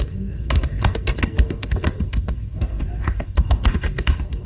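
Typing on a computer keyboard: a quick, irregular run of key clicks as a short phrase is typed.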